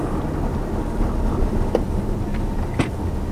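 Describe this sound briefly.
Road and engine noise heard inside a moving car's cabin: a steady low rumble.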